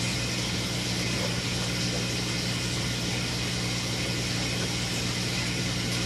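Steady low hum with an even hiss, from aquarium equipment running.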